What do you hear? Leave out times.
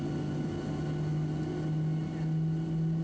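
Boeing 737-700's CFM56-7B jet engines running at low taxi thrust, heard inside the cabin over the wing as a steady drone with several held tones.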